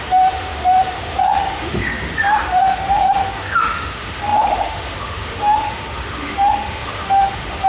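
A long series of short hooting calls at one pitch, about two a second, with scattered higher chirps and sweeping calls among them.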